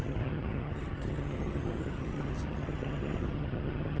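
Steady rush of wind and road noise from a motorcycle cruising at highway speed, heard through a microphone mounted on the bike, with its engine running underneath.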